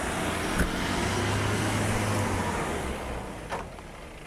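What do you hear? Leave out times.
Off-road vehicle engines working under load during a tow-strap recovery of a jeep stuck in wet river sand.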